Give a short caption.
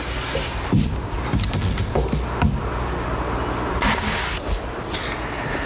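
Wooden knocks and taps as a pine panel is handled and set against the pine case of a blanket chest.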